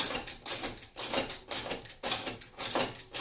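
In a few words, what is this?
ratchet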